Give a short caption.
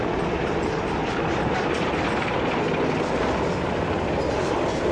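UH-60 Black Hawk helicopters flying low overhead.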